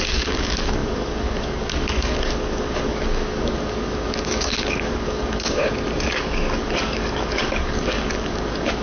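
Close-up eating of a crisp mini romaine salad: a crunchy bite just after the start, then chewing, with short sharp clicks of a fork against the ceramic bowl now and then.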